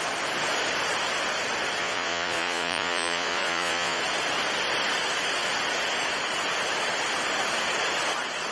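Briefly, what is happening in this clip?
Stormy sea: wind-driven waves and surf making a dense, steady rush of noise.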